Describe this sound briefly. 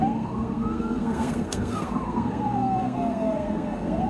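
Ambulance siren on a slow wail, heard from inside the cab: each cycle rises quickly.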